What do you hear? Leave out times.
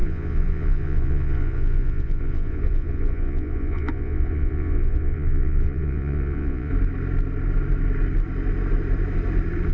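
Honda PCX125 scooter's single-cylinder four-stroke engine running under way, its pitch rising and falling several times as the throttle opens and closes through the bends. Under it is a heavy low rumble of wind on the microphone.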